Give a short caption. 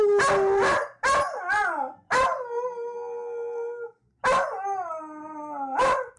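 Dachshund howling: a long run of drawn-out howls mixed with short barks, each call starting sharply.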